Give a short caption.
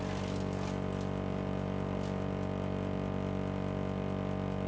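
Paper-mill wood-handling machinery running with a loud, steady drone of several tones, over rushing water and the knocks of short log pieces tumbling along a water-sprayed conveyor.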